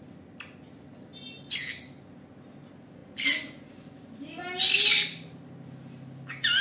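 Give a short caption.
Green-cheeked conure calling.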